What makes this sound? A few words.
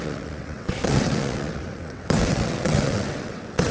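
firework cake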